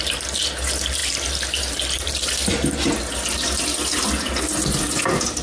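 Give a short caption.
Kitchen tap running into a sink while a large bowl is washed by hand, water splashed over it, with a few light knocks.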